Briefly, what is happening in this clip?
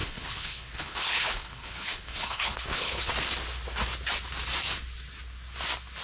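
A folding camp cot being handled and set upright on a tent floor: an irregular run of short knocks, scrapes and rustles from its frame and fabric, with footsteps on the tent floor.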